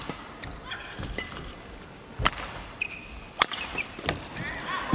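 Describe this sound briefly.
Badminton rally.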